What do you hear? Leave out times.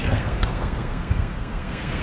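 Ocean waves washing on a beach: a steady, continuous surf.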